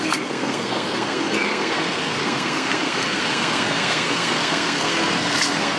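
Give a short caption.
Steady outdoor background hiss.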